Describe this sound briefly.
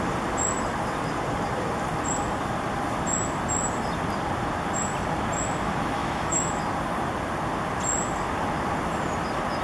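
Steady hum of road traffic.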